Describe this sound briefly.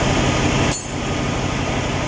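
Steady drone of ship's engine-room machinery, an even noise with a faint hum and a fast low pulsing.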